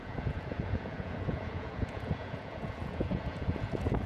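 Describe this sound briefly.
Wind buffeting the microphone.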